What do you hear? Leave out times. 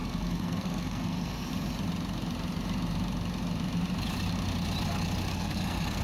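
Diesel engines of a JCB 3DX backhoe loader and a Sonalika tractor running steadily as the backhoe works.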